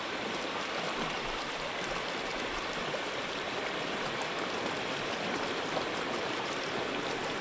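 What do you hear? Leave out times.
A steady rush of water, an even hiss with no rhythm or breaks.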